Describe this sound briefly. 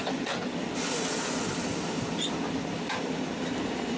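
Hankai Tramway streetcar running along the track, heard from inside the car, with a few sharp clicks from the wheels and track.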